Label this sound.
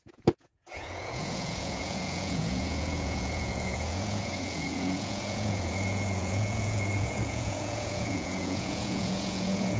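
orbital sander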